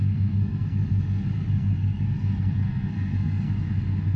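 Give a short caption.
Belarus 3022 tractor running steadily while mowing with a KMR-9 front-and-side mower combination, a continuous low drone.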